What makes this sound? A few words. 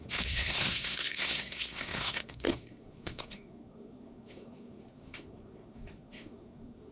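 plastic bag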